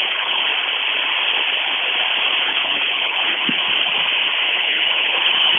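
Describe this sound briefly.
Steady hiss of a Piper Comanche 250's cabin noise in flight, from the engine, propeller and slipstream, with almost no low rumble.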